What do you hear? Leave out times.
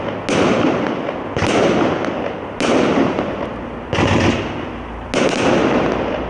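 Mystical Fireworks "All Yellow" 29-shot fireworks cake firing its shots of large floral bursts in quick succession.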